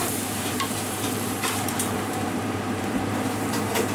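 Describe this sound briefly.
Mixed vegetables (peppers, baby sweetcorn, beans, potato) sizzling in oil in a large pot while being stirred, with scattered scrapes and clicks of the spatula against the pot. A steady low hum runs underneath.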